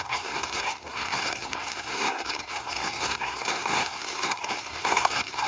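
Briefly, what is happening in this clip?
Tiny meths-fired live steam toy car hissing and spitting irregularly, with scratchy crackles, as steam and water escape through a crack that needs soldering.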